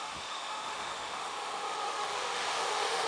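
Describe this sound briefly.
Freight train hauled by a BB 69200-class diesel locomotive approaching and passing.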